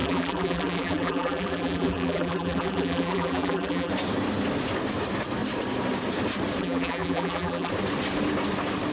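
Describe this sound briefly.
Rally car at speed on a dirt stage, heard from inside the cabin: the engine running hard under a constant dense rattle and rush of stones and dirt against the underbody and tyres, at a steady loud level.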